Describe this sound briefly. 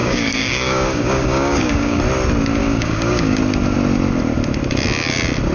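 Dirt bike engine revving up and down hard as it races along a rough dirt trail, its pitch rising and falling with each gear and throttle change, with knocks and rattles from the bike over the bumps.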